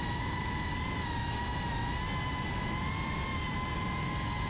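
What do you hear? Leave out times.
Motors and propellers of a GEPRC Cinelog35 cinewhoop quadcopter whining at a nearly steady pitch while it cruises at even throttle, recorded close up by the GoPro riding on it, with a low rush of air noise underneath.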